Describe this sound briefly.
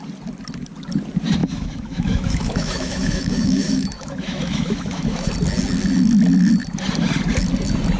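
Spinning reel being cranked in stretches with short pauses, reeling in line against a hooked king salmon.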